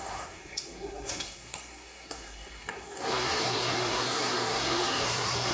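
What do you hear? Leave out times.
Richpeace automatic template sewing machine stitching.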